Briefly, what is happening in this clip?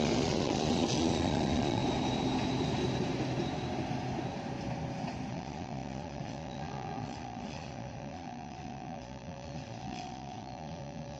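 Passenger train's coaches passing close by on the rails.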